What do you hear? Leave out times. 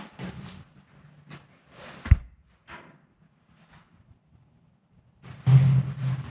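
Footsteps climbing a steel spiral staircase with diamond-plate treads: a run of irregular thuds and clanks.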